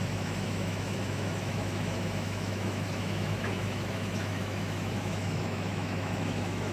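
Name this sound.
hum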